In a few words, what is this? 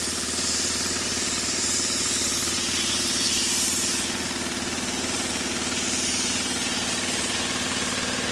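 engine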